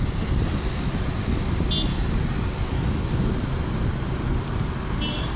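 Wind buffeting the microphone over engine and road noise while riding a motorbike up a winding hill road. Two short high beeps sound about three seconds apart.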